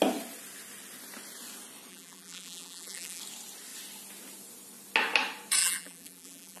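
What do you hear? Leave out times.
A spoon stirring and scraping a thick rava cake batter in a stainless steel bowl.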